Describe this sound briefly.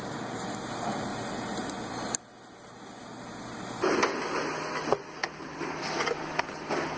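Scattered clicks and knocks of hand work on engine-bay parts, over a steady low hum.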